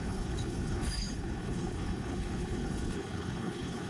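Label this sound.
oil burner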